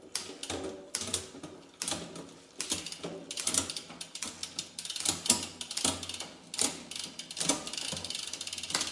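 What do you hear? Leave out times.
SRAM Eagle 1x12 drivetrain turned on a repair stand: the chain runs over the spinning cassette and rear derailleur pulleys, with a steady stream of clicks and rattles as it shifts across the sprockets. The drivetrain has just been set up again after a worn chain and a bent derailleur hanger.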